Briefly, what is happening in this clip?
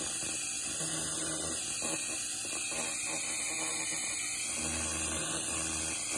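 Laser cleaner ablating the surface of a cast iron skillet.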